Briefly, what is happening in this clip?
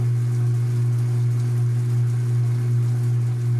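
Speed Queen top-loading washing machine spinning its basket, a steady unchanging motor hum, with a hiss of water streaming into the tub.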